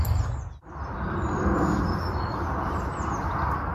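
Steady outdoor noise, like wind on the microphone, with small birds chirping and singing in the background. The sound drops out briefly just under a second in.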